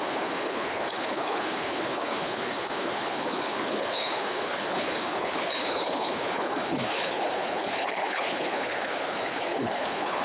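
Mountain stream running steadily over rocks, with a few short clicks and small splashes scattered through.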